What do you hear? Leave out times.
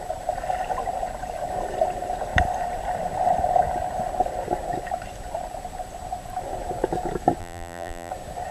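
Muffled underwater sound picked up by a submerged camera in the sea: a steady wash of moving water.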